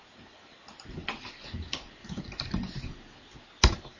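Computer keyboard keys being typed in a short, uneven run, followed near the end by a single louder, sharp click.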